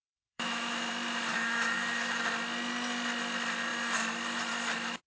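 Electric blender running at a steady speed, grinding a wet mix of radish, coriander and green chillies into chutney. It starts abruptly under half a second in and cuts off shortly before the end.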